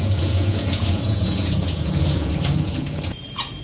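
Soaking water being poured off basmati rice from a tilted aluminium pot: a heavy, steady gush of water that cuts off suddenly a little over three seconds in, followed by a faint click.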